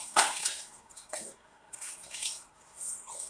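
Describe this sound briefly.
Irregular small clicks, clinks and light knocks of household handling.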